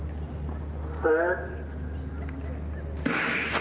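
A stadium race start: a short call of "set" from the starter about a second in, then the crack of the starting gun near the end, followed by rising crowd noise and a steady tone.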